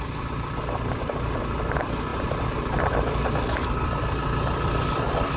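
Kubota DC70 rice combine harvester's diesel engine running steadily, with a few faint clicks over the hum.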